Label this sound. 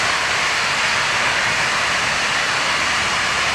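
river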